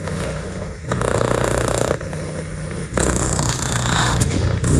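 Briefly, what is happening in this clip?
Domestic cats vocalizing.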